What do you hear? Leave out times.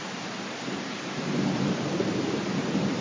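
Steady heavy rain of a tropical thunderstorm.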